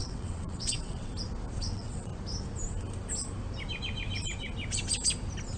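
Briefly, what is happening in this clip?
Many small birds chirping.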